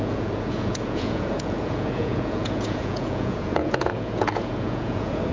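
Fluorocarbon fishing line and its spool being handled on a counter: a scatter of light clicks and small taps, several close together about three and a half seconds in, over a steady room hum.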